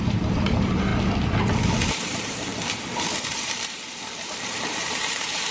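A few light clicks, then from about two seconds in a steady sizzle of chopped bell peppers and spinach sautéing in a hot pan.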